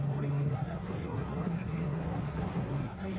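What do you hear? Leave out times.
Granite-processing machinery running steadily, with a constant low hum under a dense mechanical noise. Voices can be heard faintly over it.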